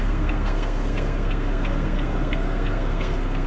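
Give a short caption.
A truck's diesel engine heard from inside the cab: a steady low drone as the truck rolls slowly, its note rising and falling gently. A faint regular ticking runs along with it.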